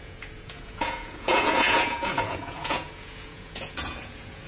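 Metal kitchenware clattering as fried cutlets are tipped from a wire-mesh frying strainer onto a stainless steel plate: a dense rattle loudest about one and a half seconds in, then a few lighter clinks.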